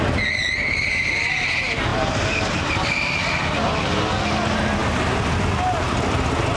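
Two cars launching off a drag-strip start line and accelerating away down the track, tires squealing for the first couple of seconds, with a shorter squeal about three seconds in.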